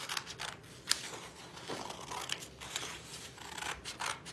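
Scissors cutting slowly through green construction paper along a drawn line: a series of irregular sharp snips mixed with crisp paper rustling as the sheet is moved.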